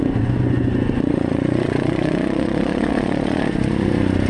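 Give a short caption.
125cc single-cylinder four-stroke pit bike engine under way on the road, the revs rising and falling again and again as the rider accelerates and eases off.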